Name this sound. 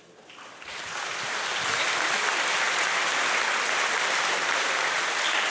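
applause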